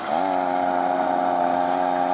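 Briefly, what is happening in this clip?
Two-stroke 58 cc brush-cutter engine on a motorized bicycle buzzing as the bike is ridden.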